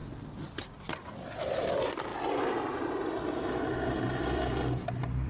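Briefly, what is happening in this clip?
Board knocks and scrapes: a snowboard on a wooden box with a couple of sharp knocks.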